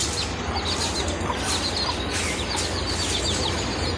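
Small birds chirping over and over in short, quick calls that fall in pitch, over a steady low rumble.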